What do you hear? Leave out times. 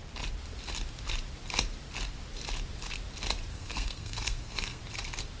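GAN 11 M Pro magnetic speedcube being turned quickly by hand.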